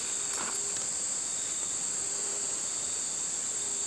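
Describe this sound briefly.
Steady insect chorus, a continuous high-pitched drone, with two sharp clicks.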